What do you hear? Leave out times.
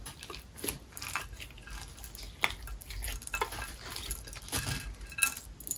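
Slime being worked and mixed in a container: a steady run of irregular sticky clicks and crackles, with now and then a clink of a utensil or dish.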